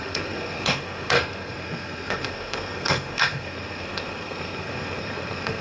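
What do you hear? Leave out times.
Lock pick and tension wrench clicking in a brass MILA Evolution euro profile cylinder during single-pin picking: irregular sharp metallic clicks, some in quick pairs, over a faint steady hiss.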